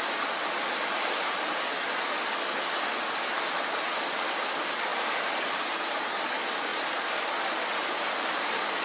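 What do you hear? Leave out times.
Shallow mountain stream rushing over stones in small riffles: a steady, unbroken water rush.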